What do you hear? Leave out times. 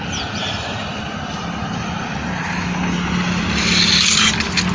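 A motor vehicle engine running steadily with a low hum.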